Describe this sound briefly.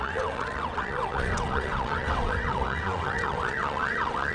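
Emergency vehicle siren in a fast yelp.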